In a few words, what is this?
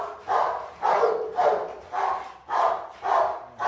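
dog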